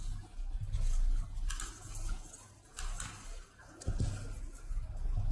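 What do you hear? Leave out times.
Computer mouse clicks and keyboard keystrokes.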